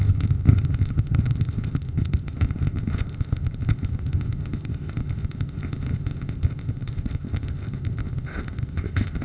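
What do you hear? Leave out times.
Mountain bike riding fast down a dirt and gravel trail, heard from a camera mounted on the bike: steady wind rumble and tyre noise on the loose surface, with frequent small rattles and clatters from the bike.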